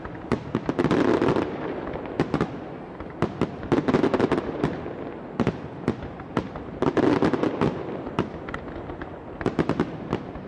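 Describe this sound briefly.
Aerial fireworks display: shells bursting overhead in a rapid, continuous string of sharp bangs and crackles.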